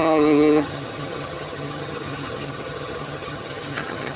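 A short wordless vocal sound, rising and then wavering in pitch, over a steady mechanical hum. A light tap of metal tongs on the grill plate comes near the end.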